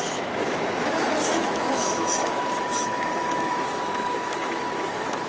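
RC scale crawler trucks' electric motors and gear drivetrains whining with a steady tone as they drive through a shallow rocky stream, over the rush of the water.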